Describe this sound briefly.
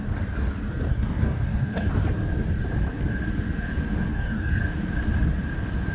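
Wind noise on the microphone of a camera riding on a bicycle, over city street traffic.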